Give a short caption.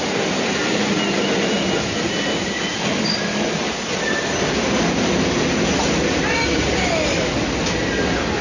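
SEPTA Regional Rail electric commuter train pulling into an underground station platform.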